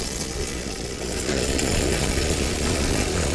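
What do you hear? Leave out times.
Aquarium water bubbling and fizzing from a stream of air bubbles, over a steady low electric hum of the tank's pump and filter equipment.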